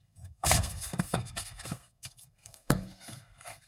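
Rustling and light knocks of handling noise as the phone is moved about under the truck's dashboard, with one sharper knock about three seconds in.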